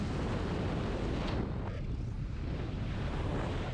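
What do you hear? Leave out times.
Loud rush of wind over the microphone during fast flight low along a mountain slope. It swells and eases.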